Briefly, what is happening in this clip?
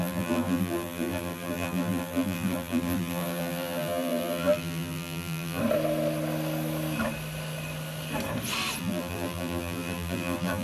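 Prusa i3 MK3S+ 3D printer at work on a first layer: its stepper motors whine in steady, shifting tones as the print head moves.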